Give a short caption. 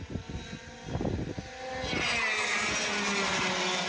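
Racing go-kart engines.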